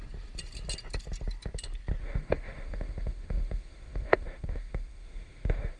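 Irregular knocks and light rattles from an aluminium landing net being handled aboard a fishing boat, with a cluster of quick clicks about a second in and a few sharper knocks later, over a low steady rumble.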